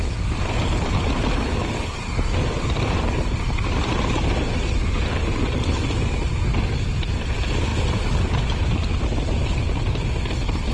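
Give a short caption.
YT Jeffsy full-suspension mountain bike riding downhill: continuous wind buffeting on the microphone over the rumble of the tyres on the trail, with scattered knocks and rattles from the bike.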